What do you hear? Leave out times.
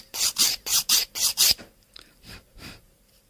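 Nail file filing a cured polygel nail extension in fast back-and-forth strokes, taking off the excess length and shaping the sides. A brief burst of strokes comes first.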